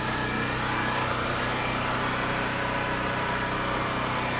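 A small engine running steadily at an even idle, a low hum that holds one pitch.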